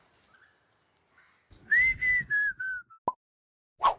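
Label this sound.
whistle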